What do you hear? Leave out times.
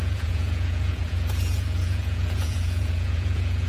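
A steady low rumble throughout.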